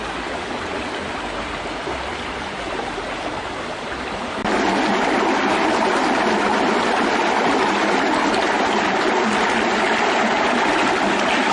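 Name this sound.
stream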